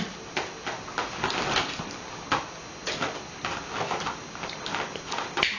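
Irregular light clicks and taps from a Border Collie puppy's paws and claws on a wooden floor as it paws at a ball.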